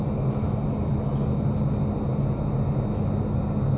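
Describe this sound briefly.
Interior of a stationary Sm5 Stadler FLIRT electric commuter train: a steady low hum from its onboard equipment while it waits at the platform, with a few sharp clicks now and then.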